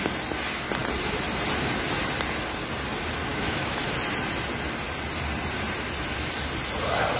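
Howling typhoon wind gusting through palm trees, with the gusts buffeting the phone's microphone in a deep rumble. A stronger gust swells up about seven seconds in.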